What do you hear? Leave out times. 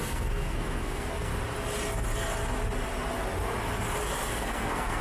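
Street traffic passing on the adjacent road: engines and tyres of cars and buses make a steady rumble.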